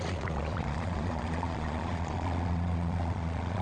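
Steady seashore ambience: a constant low rumble under an even hiss, with a few faint ticks about half a second in.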